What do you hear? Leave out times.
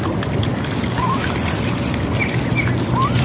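Mallard ducklings peeping faintly now and then in short, slightly rising chirps, over a low steady background hum.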